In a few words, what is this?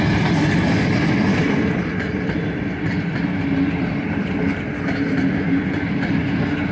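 train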